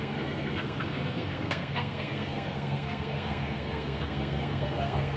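Engine running steadily at constant speed, a continuous low drone, with a single light click about two seconds in.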